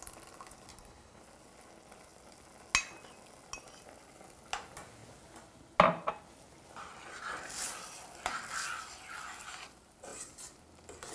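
Metal spoon scraping açaí pulp from a ceramic bowl into a stainless steel pot, then stirring risotto in the pot: a few sharp clicks of metal on metal, the loudest about five and a half seconds in, followed by repeated scraping swishes with a faint sizzle from the cooking rice.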